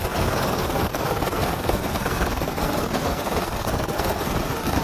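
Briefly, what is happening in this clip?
AH-64D Apache helicopter running on the ground with its main rotor turning: a steady high turbine whine over rotor and engine noise.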